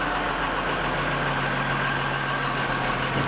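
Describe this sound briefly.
Large Hyster forklift's engine running while it moves a bus on its forks, the engine note stepping up and down in pitch as it works. A scatter of clicks.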